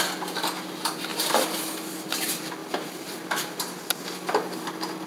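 Horizontal window blind clicking and rattling as it is handled, with irregular light clicks from its headrail and slats, over a steady low hum.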